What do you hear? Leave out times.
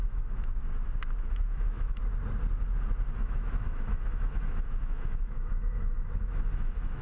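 Kite buggy rolling fast over beach sand: steady rush of wind on the camera with the buggy's rolling rumble and small clicks and rattles.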